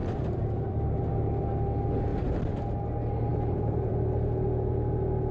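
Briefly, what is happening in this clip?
Volvo B7TL double-decker bus's rear-mounted straight-six diesel and transmission running under way, heard from inside the lower deck: a steady drone with whining tones that rise slowly in pitch, hold, and fall off later.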